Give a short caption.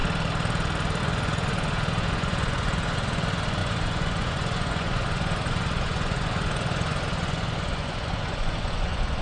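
Fire engines idling: a steady low engine hum.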